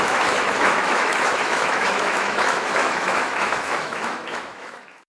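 Crowd applauding, a dense steady clatter of clapping that fades out near the end and stops.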